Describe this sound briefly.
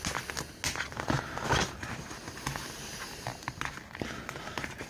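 Fingernails picking at a peel-off sticker and peeling it off its backing sheet: scattered small sharp clicks and faint crinkling of paper.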